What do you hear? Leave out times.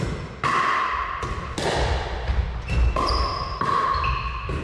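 Pickleball rally: a run of about nine sharp, hollow knocks of paddles hitting the plastic ball and the ball bouncing on a wooden floor, echoing in the hall, with a few short high squeaks of shoes on the floor.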